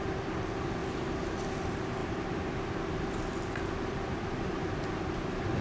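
Steady background hum and hiss with a constant low tone, with one faint tick about three and a half seconds in.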